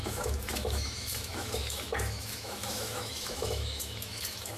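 A hand squeezing and kneading thick, sticky batter of soaked semolina, mashed banana and flour in a steel bowl: irregular wet squelches and slaps, over a low steady hum.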